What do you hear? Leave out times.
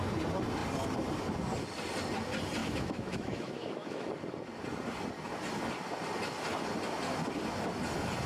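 Narrow-gauge steam train running, heard from one of its carriages.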